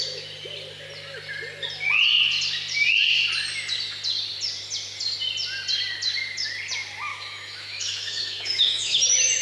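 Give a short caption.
Several songbirds singing at once, with overlapping high chirps and fast trills throughout.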